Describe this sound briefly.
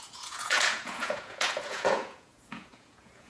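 Wooden spoon stirring and scraping around a plastic mixing bowl.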